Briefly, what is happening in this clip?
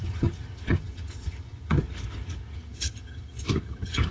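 Irregular knocks, clicks and clatter of hard objects being handled on a workbench.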